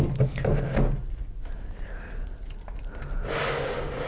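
Plastic LEGO pieces knocking on a hard tabletop as a built floor section is set down and handled, in a quick run of sharp knocks in the first second. A soft rustling noise follows near the end.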